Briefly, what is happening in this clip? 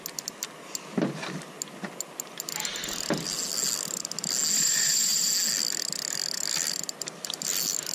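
A fishing reel ticking rapidly, its ratchet clicking as line is wound or drawn, with a few louder bursts of noise.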